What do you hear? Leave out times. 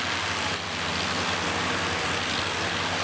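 Engines of derby-modified combine harvesters running with a steady low drone, under a broad noisy wash of outdoor sound.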